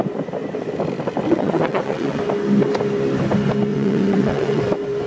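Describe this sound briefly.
Sport Jet 90 jet-drive engine running steadily as the small jet boat moves across the water, with its pitch shifting a little. Irregular knocks and rattles run through it.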